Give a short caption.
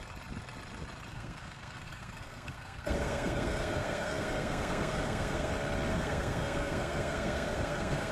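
80cc two-stroke motorized bicycle engine running steadily at riding speed, with wind rush.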